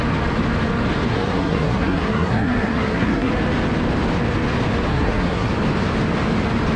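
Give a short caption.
Onboard sound of a sport compact race car lapping at speed: its engine running hard and steady, with heavy wind and road noise, the engine note rising and falling a little through the laps.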